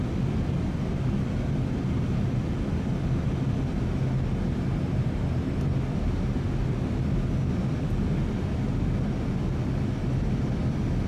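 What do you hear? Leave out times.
Steady flight-deck noise of an Airbus A320 on a stabilized final approach: an even rush of air with a low steady hum beneath it.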